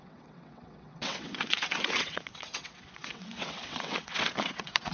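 Irregular crunching and crackling of crusty snow on lake ice, starting about a second in, as someone kneeling beside an ice-fishing hole shifts position and lays a plastic tip-up down on the ice.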